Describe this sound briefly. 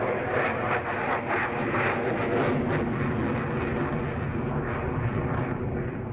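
Jet engines of a twin-engine Sukhoi Flanker fighter during display manoeuvres.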